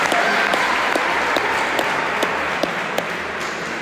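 Spectators applauding a point just won, the applause dying away until only a few scattered claps stand out near the end.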